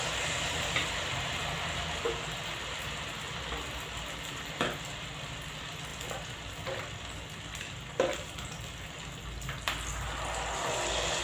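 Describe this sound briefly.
Battered squid rings deep-frying in hot oil in a frying pan.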